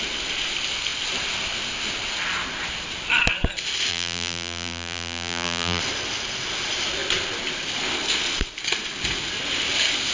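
Water sloshing and splashing, with two sharp knocks in quick succession about three and a half seconds in and another about eight and a half seconds in.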